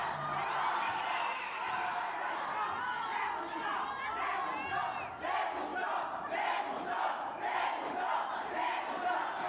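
Lucha libre crowd shouting and cheering, many voices overlapping, with short, rising and falling shouted calls.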